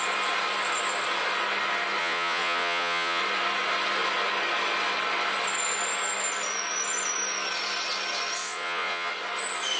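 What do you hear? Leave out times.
Metal lathe running while a twist drill held in the tailstock chuck is fed into the spinning workpiece.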